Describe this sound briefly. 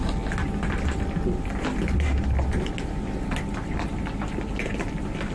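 Many cats crunching dry kibble: faint, irregular crunching clicks, over a faint steady hum.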